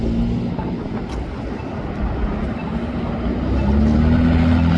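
Street traffic: the steady noise of car engines and tyres, with one engine's hum growing louder near the end.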